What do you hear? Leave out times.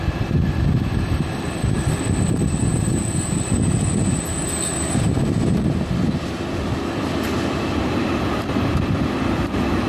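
DB class 120 electric locomotive rolling slowly toward the platform.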